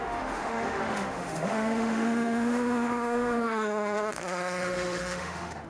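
Rally car engine under hard throttle as the car comes up and passes close by. Its note dips and jumps back up in a gear change a little under one and a half seconds in, holds high at its loudest, then falls away after it passes, with a few sharp cracks.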